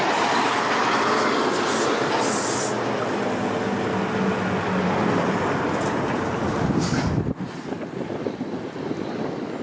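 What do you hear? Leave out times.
Diesel engine of a Kenworth semi tractor pulling a trailer at low speed, growing louder as it approaches and turns past.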